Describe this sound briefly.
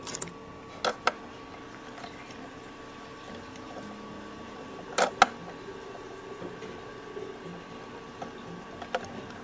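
Scattered clicks and knocks of hands handling the plastic air box and housing parts of a Honda EU2000i generator.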